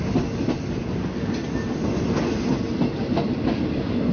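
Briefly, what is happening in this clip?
Passenger coaches running over jointed track, heard through an open window: a steady rumble with irregular wheel clicks over the rail joints.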